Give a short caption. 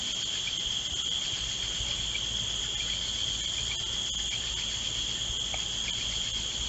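Steady chorus of night-singing insects: a continuous high-pitched trill with no break, over a faint low rumble.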